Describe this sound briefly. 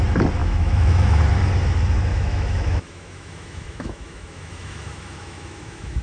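Ram Rebel pickup driving off-road, with a loud low rumble from the engine and drivetrain.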